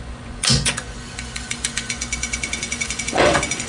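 TEAC A-4300 reel-to-reel tape deck's transport: a loud mechanical clunk about half a second in, then a steady run of rapid ticking, about nine a second, and another loud clunk near the end.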